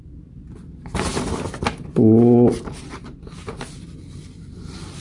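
Paper rustling as the instruction sheet is handled, then a man's short, level hesitation sound (a held "euh") lasting about half a second.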